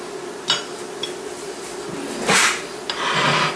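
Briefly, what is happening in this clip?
Metal offset spatula and ceramic plates handled as a small frozen cake is moved from one plate to another: a faint click.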